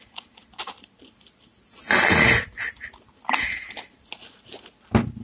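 Guinea pig moving about in wood-shaving bedding: scattered light crunching and clicking, with a louder rustle about two seconds in and softer ones after.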